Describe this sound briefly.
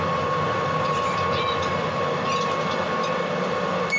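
Steady drone of the car ferry Tokiwa Maru's machinery, with faint voices.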